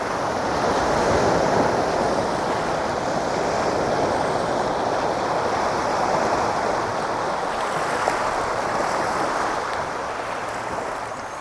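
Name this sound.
ocean waves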